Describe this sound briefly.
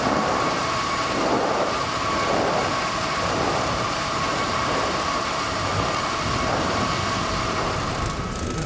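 Continuous loud roar and rumble of the Fimmvörðuháls fissure eruption's lava fountains, swelling in irregular surges, with a steady high whine over it.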